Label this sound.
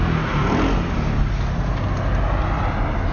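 vehicle engine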